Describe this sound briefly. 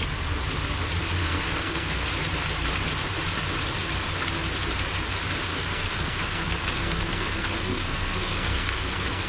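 Steady rain-like hiss over a low, steady drone: an ambient relaxation soundscape.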